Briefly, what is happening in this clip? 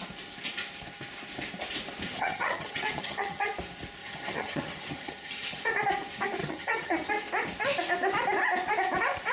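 A litter of young puppies squeaking and whimpering, many short high cries overlapping.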